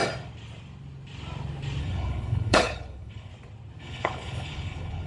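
A cleaver comes down hard on garlic cloves on a wooden cutting board: three heavy blows at uneven spacing, the first two with a short ringing tail.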